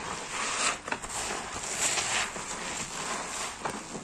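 A lather-soaked porous car sponge being squeezed and kneaded by hand, the soapy foam crackling and squishing in repeated swells about once a second.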